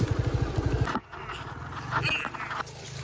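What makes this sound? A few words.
scooter engine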